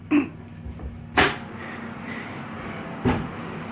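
Oven door and a baking dish being handled at the oven rack: a knock, then a sharp clank about one and a half seconds in, and another knock near the end, over a faint steady hum.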